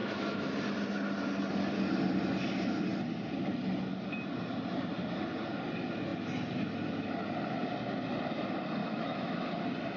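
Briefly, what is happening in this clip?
Class 03 diesel shunter's eight-cylinder Gardner engine running with a steady drone as the locomotive works.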